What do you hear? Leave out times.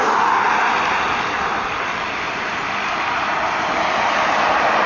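Heavy diesel trucks passing one after another on a highway, engine and tyre noise swelling as each approaches and fading as it goes by.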